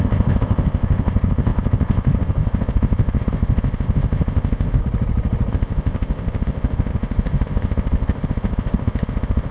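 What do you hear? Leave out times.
Off-road motorcycle engine running steadily at low speed in a low gear.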